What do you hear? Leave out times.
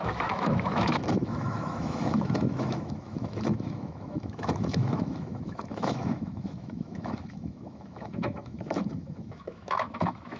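Plywood Goat Island skiff under sail: water washing along the hull and wind on the microphone, broken by many irregular knocks and clicks.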